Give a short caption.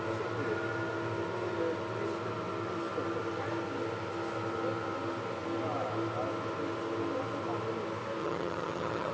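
Steady multi-tone hum of supermarket refrigerated display cases and ventilation, unchanging throughout, with faint voices of other shoppers now and then.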